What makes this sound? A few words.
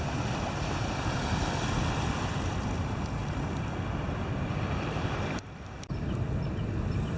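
wind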